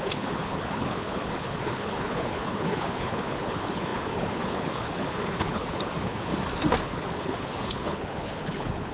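Steady rushing of a river. A few light clicks near the end, as sections of a tent pole are fitted together.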